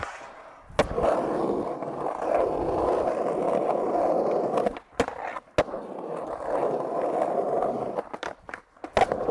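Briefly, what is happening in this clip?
Skateboard wheels rolling over concrete in long runs, broken by sharp clacks of tail pops and board landings.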